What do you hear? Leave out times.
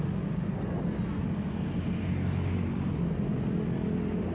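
Motorcycle engine running under way in slow city traffic, with the noise of surrounding cars and road.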